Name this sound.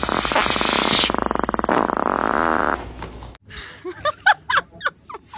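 balloon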